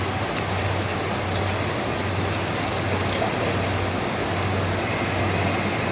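Steady low drone and rumble of a diesel railcar approaching along the line toward the platform.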